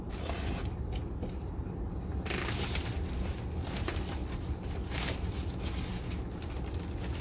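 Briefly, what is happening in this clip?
Potting soil being scooped and poured with a plastic cup into cut plastic bottle planters: scattered rustling, crackling and light plastic clicks.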